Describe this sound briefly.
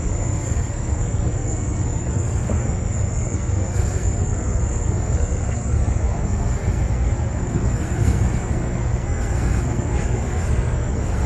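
Steady high-pitched trilling of an insect chorus over a low background rumble.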